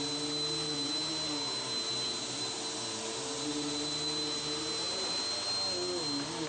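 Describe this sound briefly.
Upright bagless vacuum cleaner running on carpet with a steady high motor whine, its lower hum shifting in slow cycles as it is pushed back and forth.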